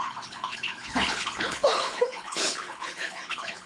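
Water running and splashing in a small bathroom, with a short cat cry about two seconds in. The sound cuts off abruptly near the end.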